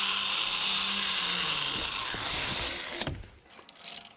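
Zip-line trolley pulley running along the steel cable: a loud whirring hiss with a low hum that drops slightly in pitch as the ride slows. It stops with a single thump about three seconds in as the rider reaches the tree platform, followed by quieter rustling.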